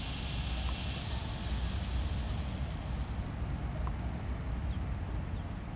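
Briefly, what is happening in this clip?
Electric RC micro helicopter with a metal rotor head, its motor and rotor whining at a steady pitch.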